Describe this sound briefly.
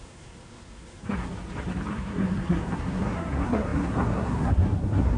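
Rain falling steadily.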